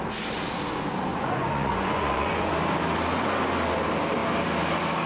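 Street traffic with a large road vehicle: a sudden hiss of air about half a second in that fades away, then a steady low engine rumble with a faint, slowly rising whine.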